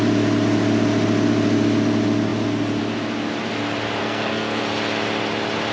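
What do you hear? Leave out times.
Gleaner R72 combine running steadily at a constant pitch, first while unloading wheat through its auger.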